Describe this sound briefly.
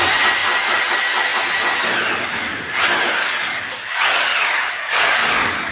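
Corded electric drill boring into the tiled masonry wall.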